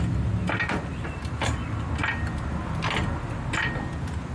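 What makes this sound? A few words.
floor jack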